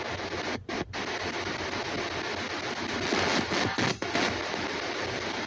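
Spirit box radio scanner sweeping the band: a steady hiss of static, cut by two brief dropouts about a second in, with louder crackling bursts between about three and four and a half seconds in.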